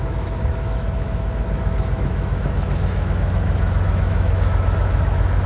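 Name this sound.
fire truck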